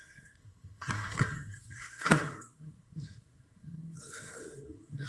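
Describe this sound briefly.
A few sharp knocks.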